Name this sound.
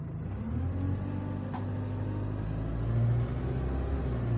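bus engine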